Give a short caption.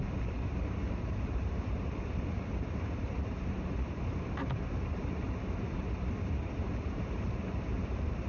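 Steady low rumble of a car's engine and road noise heard inside the cabin.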